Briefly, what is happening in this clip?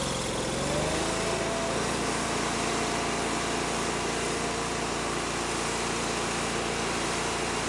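Toro STX-38 stump grinder's engine running with the cutter wheel spinning.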